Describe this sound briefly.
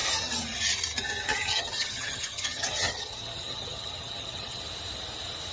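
Metal spatula stirring sugar and water in an aluminium kadai, scraping and clinking against the pan to dissolve the sugar for syrup.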